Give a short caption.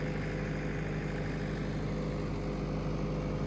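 Massey Ferguson 385 4x4 tractor's diesel engine running steadily under load while pulling a rotavator through the soil.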